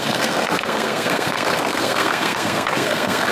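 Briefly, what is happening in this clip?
Ice skates scraping across outdoor pond ice and hockey sticks clacking against the ice and puck: a steady scraping hiss broken by many sharp, irregular clicks.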